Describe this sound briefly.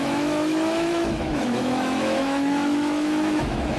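Volkswagen Lupo with twin R32 VR6 engines accelerating hard through the gears. The engine note climbs and drops back at each of several upshifts.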